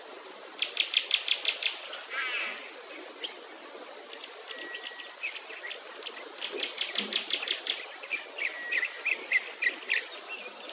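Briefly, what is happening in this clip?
Natural ambience of insects and birds.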